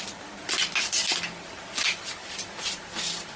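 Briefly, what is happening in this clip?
Plastic-packaged groceries being handled and laid on a pile of shopping.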